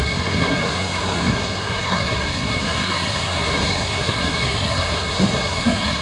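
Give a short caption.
Caterpillar D6N LGP crawler dozer driving and turning on concrete: its six-cylinder diesel engine running, with the steel tracks clanking and squealing.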